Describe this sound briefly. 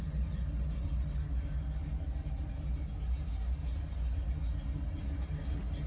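1981 Jeep CJ7 engine idling steadily.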